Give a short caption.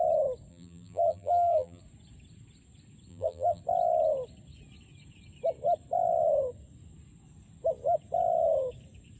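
A dove cooing repeatedly.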